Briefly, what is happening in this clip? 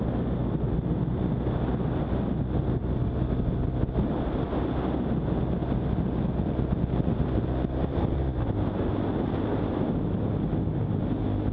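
Honda Monkey 125's single-cylinder four-stroke engine running on the road, heard from the bike.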